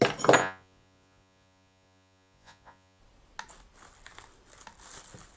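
Metal parts handled on a table: a sharp clink right at the start, then a few faint clicks and some light rustling of packaging as a steel motorcycle front sprocket is picked up for weighing.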